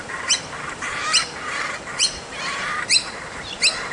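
Young laughing kookaburra begging for food: a short, sharp, rising call repeated five times, about once a second, with fainter calling in between.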